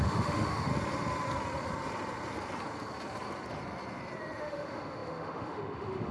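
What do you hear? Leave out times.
Sur-Ron electric dirt bike's motor whining under rumbling tyre and wind noise over bumpy grass.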